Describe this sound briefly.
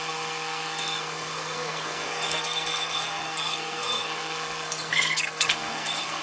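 Inside a moving streetcar's cab.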